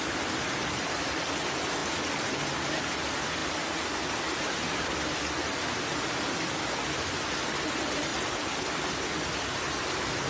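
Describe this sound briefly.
Rushing water of a small cascade pouring over boulders into a rocky stream pool, a steady, unchanging rush.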